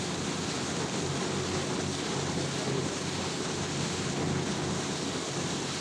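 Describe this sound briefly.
Passenger ferry's engines running steadily, a low, even drone, under the rush of water along the hull from the wake. Wind buffets the microphone on the open deck.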